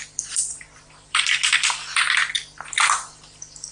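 Typing on a computer keyboard: scattered keystrokes in short clusters with brief pauses between them.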